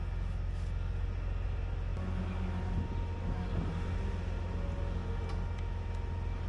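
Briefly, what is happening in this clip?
Heavy wrecker's diesel engine running steadily.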